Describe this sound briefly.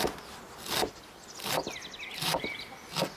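Wide-bladed kitchen knife chopping on a thick wooden cutting board.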